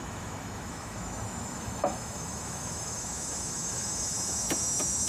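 Insects droning in a high, steady whine that grows a little louder toward the end. A single sharp knock about two seconds in, and a lighter click near the start.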